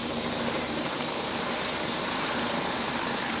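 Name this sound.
helicopter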